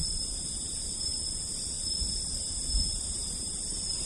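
Steady, high-pitched chorus of night insects, unbroken throughout.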